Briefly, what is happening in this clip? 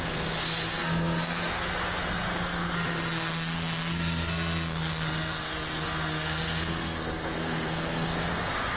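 RC Tiger Moth model biplane's motor and propeller running steadily, heard from a camera on board the plane, its pitch rising and falling a little with the throttle.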